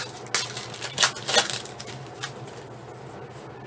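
Trading cards rustling and sliding against each other as they are handled and flipped through, with a few short scrapes about half a second, a second and one and a half seconds in. A faint steady hum sits underneath.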